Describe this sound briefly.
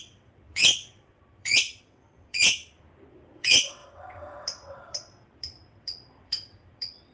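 Fischer's lovebird giving a fast, unbroken chattering trill.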